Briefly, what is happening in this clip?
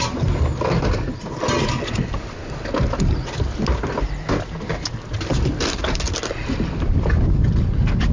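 Clicks and clinks of fishing tackle being handled.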